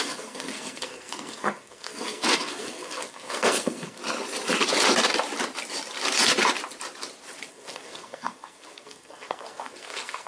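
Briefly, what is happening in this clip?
Shiba Inu puppies playing and scuffling: short puppy yips and growls mixed with rustling paper and pattering paws, in scattered short bursts.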